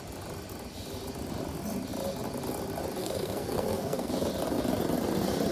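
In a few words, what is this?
steam locomotive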